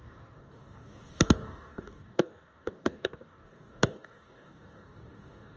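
A run of about seven sharp knocks or clicks, irregularly spaced over under three seconds. The loudest is a quick pair about a second in, and the last comes just after four seconds.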